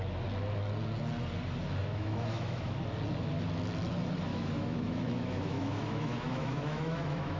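Several touring race cars' engines running hard as they round a tight street-circuit corner and accelerate away one after another, the pitch rising and falling as each car passes.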